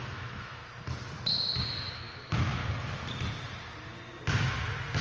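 Basketball bouncing on a gym floor during a game: a handful of irregular thuds one to two seconds apart, echoing in the hall, with a brief high-pitched squeak about one and a half seconds in.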